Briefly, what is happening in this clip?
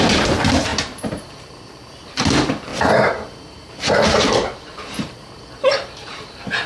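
A Huskita puppy and a yellow Labrador at play.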